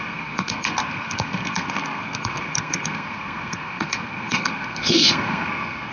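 Irregular keystrokes on a computer keyboard as text is typed, with a brief hiss about five seconds in.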